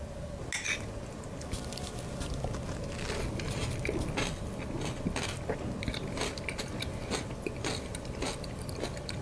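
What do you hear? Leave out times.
Scissors snipping and crinkling the plastic wrapping of a pack of lavash flatbread: a run of sharp snips and clicks, with longer rustles of the film. This follows a stretch of faint steady background noise.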